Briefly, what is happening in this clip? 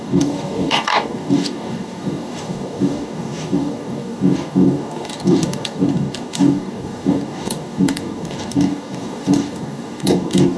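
Small screwdriver clicking and tapping on the heatsink screws and metal of an open laptop as the heatsink is screwed back down.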